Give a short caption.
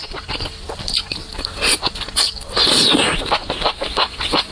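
Close-up eating of spicy skewered food in chili sauce: wet chewing with many quick mouth clicks and smacks.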